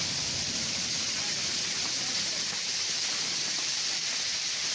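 Heavy rain mixed with small hail pelting wet pavement, a steady, dense hiss.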